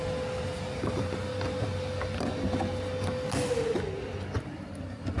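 Plastic pop clips being prised out of a trim panel with a pick: two sharp clicks about a second apart, with a few fainter ticks. A steady hum runs underneath, dipping in pitch for a moment near the end.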